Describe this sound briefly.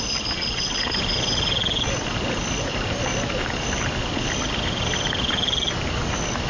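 Insects chirping at night in a steady, repeating pattern.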